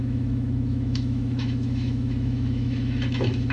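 A steady low hum with two even pitches holds at one level throughout, and a few faint ticks sound around the middle.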